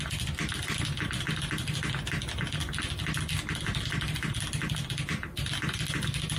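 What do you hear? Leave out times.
Steady fast typing on a mechanical keyboard with lubed Cherry MX Brown Hyperglide tactile switches on an aluminum plate, O-ring mounted in an IU V1 prototype case, with GMK keycaps, recorded on an iPhone.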